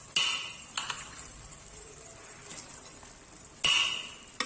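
Steel ladle clanking against metal cooking pots as boiled chickpeas are scooped from a pressure cooker into a kadhai of masala. There are two sharp ringing clanks, one just after the start and one near the end, with lighter taps between.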